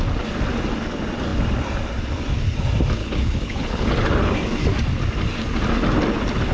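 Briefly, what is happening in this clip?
2021 Trek Slash 7 mountain bike ridden fast down a dirt flow trail: continuous tyre rumble over the dirt, with the bike rattling, swelling and easing as the ground changes.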